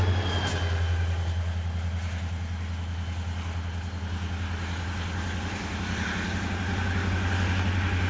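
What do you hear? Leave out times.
Diesel locomotive horn sounding for a grade crossing.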